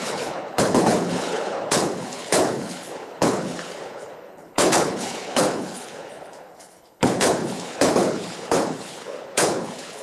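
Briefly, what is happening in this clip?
Rifle fire from a firing line, among it the M1 Garand in .30-06.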